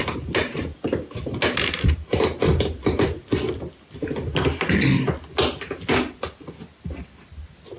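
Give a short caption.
Cardboard being torn and snapped open by hand: irregular crackles, rips and rustles as the perforated doors of an advent calendar box are broken away and the packaging inside is handled.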